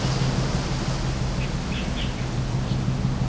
復興里, Magong City - Abandoned village
Abandoned village, Birds singing, Boats traveling, In the edge of the woods, Wind, Traffic Sound
Zoom H6 +Rode NT4
Penghu County, Taiwan, October 2014